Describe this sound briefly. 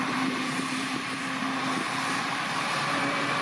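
Claas Jaguar 960 self-propelled forage harvester chopping maize under load, its engine and chopping gear running steadily with a constant high whine, alongside a tractor pulling a silage trailer.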